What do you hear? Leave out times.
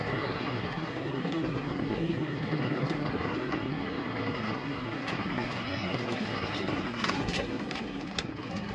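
John Deere 6430 tractor engine running steadily while driving, towing a tandem tipper trailer.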